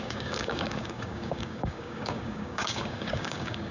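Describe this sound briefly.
Handling noise close to the microphone: rustling with scattered clicks and knocks.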